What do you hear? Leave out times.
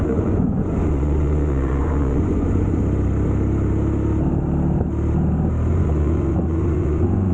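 Motorcycle engine running at road speed, its pitch shifting in steps as the speed changes, with wind noise.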